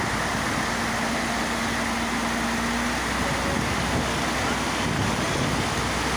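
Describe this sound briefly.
A dense mass of small sardines (tarli) thrashing at the surface inside a seine net, making a steady hissing, fizzing splash, with wind on the microphone.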